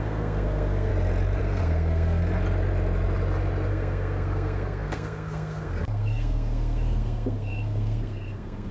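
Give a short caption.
Bulldozer's diesel engine running under load.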